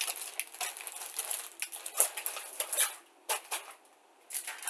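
Irregular rustling and light clicking of plastic model-kit sprues and their clear plastic bags being handled and lifted out of the box, with brief lulls in the second half.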